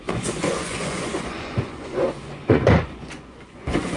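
Cardboard box rustling and scraping as a vacuum cleaner is lifted out of it and set down, with several dull knocks, the loudest about three seconds in.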